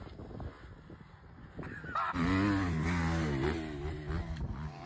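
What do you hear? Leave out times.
Dirt bike engine revving up and down over and over as it is ridden round a motocross track.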